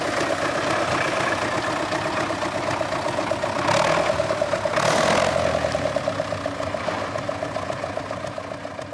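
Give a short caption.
Off-road vehicle engines running and revving.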